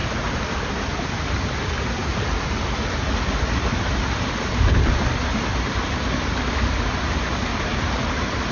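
Small garden waterfall splashing steadily over stacked stones into a pool. A brief low thump about four and a half seconds in.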